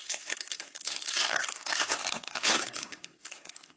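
Foil wrapper of a 2021 Bowman Chrome HTA card pack crinkling and crackling as hands work it open, thinning out to a few light crackles near the end.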